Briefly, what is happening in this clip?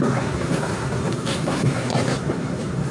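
A spoon stirring flour in a plastic mixing bowl, with faint scraping and a few soft taps against the bowl.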